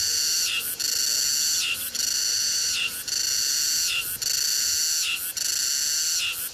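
Cicada singing: a loud, high buzzing call that repeats evenly about once a second, each phrase ending in a short downward slide before the next.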